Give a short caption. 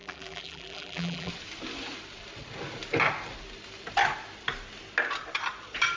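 Sweet and sour sauce sizzling in a hot pan on the stove as ingredients go in.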